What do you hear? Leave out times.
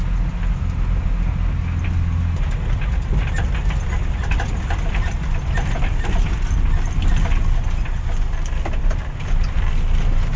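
Dump truck's diesel engine running under way, heard from inside the cab as a steady low hum, with the cab rattling.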